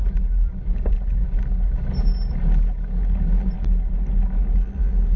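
Wind buffeting the camera microphone over the rolling roar of a mountain bike's tyre on tarmac at speed: a loud, steady low rumble with a couple of faint clicks.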